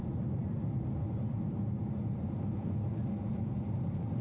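Steady low-pitched cabin noise of a jet airliner in cruise flight: engine and airflow noise heard from inside the passenger cabin, even and unbroken.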